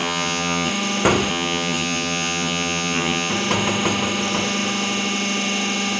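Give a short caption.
Steady electric hum of a sheet-metal shear running, with a few short, sharp metallic knocks as a stainless steel sheet is moved under its row of hold-down clamps.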